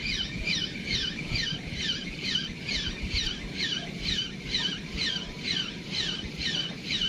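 Fishing reel being cranked to retrieve the line, squeaking once per handle turn: a short falling squeak repeating evenly between two and three times a second.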